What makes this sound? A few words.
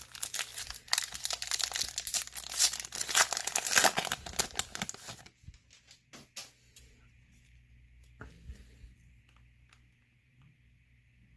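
card pack wrapper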